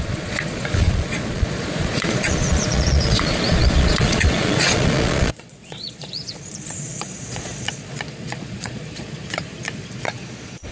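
Kitchen knife chopping vegetables on a wooden block: irregular sharp knocks as the blade strikes the wood. About halfway through the background drops away and the knocks turn to lighter, more frequent taps as tomatoes are sliced.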